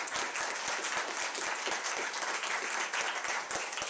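A seated audience applauding, a dense, steady run of many hands clapping.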